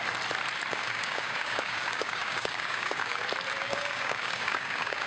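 Spectators applauding in a large hall. One close clapper stands out at a steady rhythm of about two claps a second.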